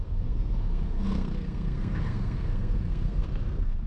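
Steady low rumble of a car's engine and road noise heard inside the cabin while driving, with faint voices under it.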